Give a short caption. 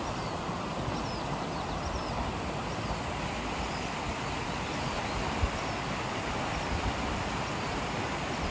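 Steady rush of flowing river water over rocks.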